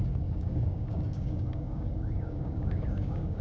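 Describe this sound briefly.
Steady low rumble of a city bus running through traffic, its engine and road noise heard from inside the bus.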